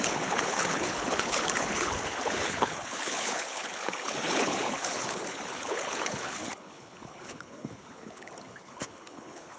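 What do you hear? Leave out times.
River water rushing past a drifting boat over a rippled stretch of river.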